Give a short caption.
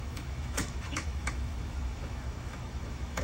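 Scattered light, sharp clicks over a steady low hum.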